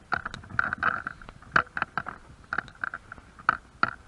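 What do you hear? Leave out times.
Footsteps crunching and scraping over debris on a rubble-strewn floor.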